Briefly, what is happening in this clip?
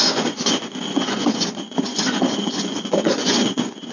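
Marker pen writing on a whiteboard: quiet, irregular taps and short scratching strokes as numbers are written.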